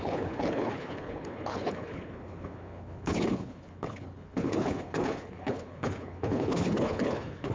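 Rifle gunfire in a firefight: a few shots in the first two seconds, a short lull, then a loud shot just past three seconds in followed by a steady run of single shots, about two or three a second.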